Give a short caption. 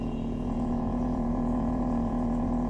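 Subwoofer driven with a steady low test tone, making the water in a dish on its cone ripple.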